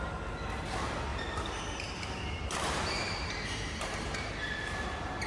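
Badminton rally: rackets striking the shuttlecock, with a sharp hit about two and a half seconds in and another at the end, and short squeaks of shoes on the court mat, over the steady noise of a busy indoor hall.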